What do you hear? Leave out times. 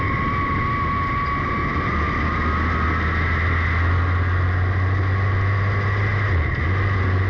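V8 engine of a 602 sportsman dirt-track car running hard at racing speed, heard from on board the car.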